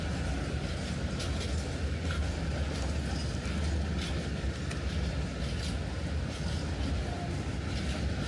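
Freight train rolling past, its wagons rumbling steadily with irregular clicks from the wheels over the rails.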